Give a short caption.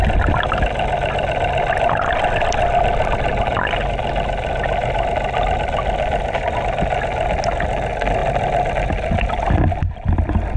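Water gurgling and sloshing around a camera held underwater beside a boat's hull.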